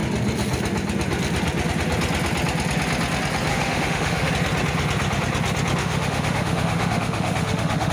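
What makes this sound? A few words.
tractor engine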